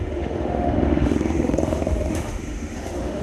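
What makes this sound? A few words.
engine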